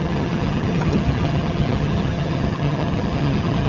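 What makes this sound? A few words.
truck engine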